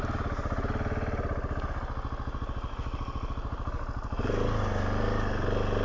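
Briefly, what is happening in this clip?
KTM 690 Enduro R's single-cylinder engine running at low revs with an even, rapid pulse.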